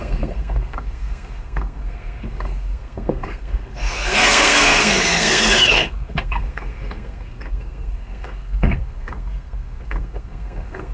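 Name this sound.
cordless drill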